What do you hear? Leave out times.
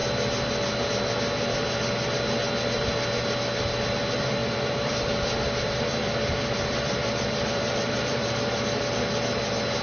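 Body filler hand-sanded with a foam sanding sponge and folded sandpaper, a scratchy rubbing sound, over a steady machine hum.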